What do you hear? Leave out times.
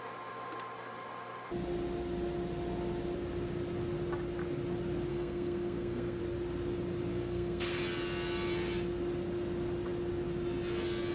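Mallet blows on a bench chisel cutting into wood: two quick sets of three sharp knocks, over a steady machine hum.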